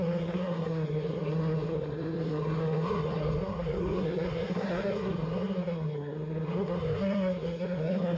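FPV quadcopter's brushless motors and propellers whining in flight, picked up by the GoPro riding on the drone: several tones close in pitch that rise and fall together as the throttle changes, with a short climb in pitch about four and a half seconds in.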